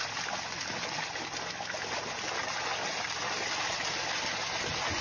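A school of piranhas feeding in a frenzy at the surface of shallow water, a steady churning splash that grows a little louder toward the end.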